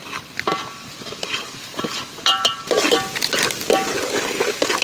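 Steel ladle and spoon clinking and scraping against a stainless steel cooking pot while stirring a tomato and pea masala. Some knocks ring briefly like struck metal, and the clinks come faster in the second half.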